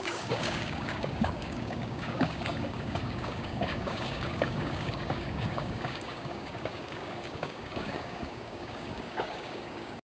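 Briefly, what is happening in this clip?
Pool water splashing and lapping as a child kicks and paddles along in an inflatable swim ring.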